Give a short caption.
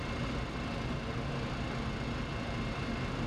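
Steady cockpit noise of a Boeing 737-300 in descent on approach: the rush of air around the flight deck over a low engine hum, with a faint high steady whine.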